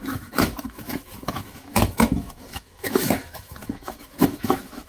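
Cardboard shipping box opened by hand: packing tape torn off, flaps pulled open and the packaging inside handled. It makes a string of irregular sharp cardboard rustles and scrapes.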